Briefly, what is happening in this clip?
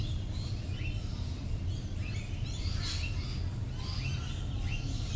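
Many birds chirping and calling at once, short overlapping notes from several directions.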